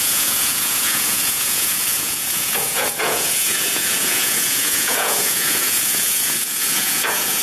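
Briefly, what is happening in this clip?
Thick beef burger patties sizzling steadily on a grill grate over open flame, their fat flaring up in the fire, with an occasional short crackle.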